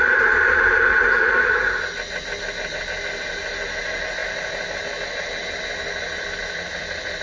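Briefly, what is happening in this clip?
CNC lathe turning a large spinning metal workpiece.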